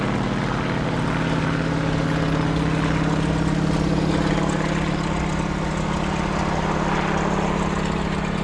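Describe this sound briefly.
Single-engine propeller aerobatic plane flying overhead, its engine note rising and falling slowly as it manoeuvres.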